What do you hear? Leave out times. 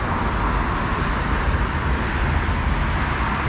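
City road traffic: a steady wash of tyre and engine noise from passing cars, swelling and easing as vehicles go by.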